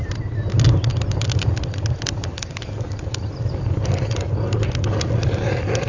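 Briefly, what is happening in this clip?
Wood fire burning in a fireplace.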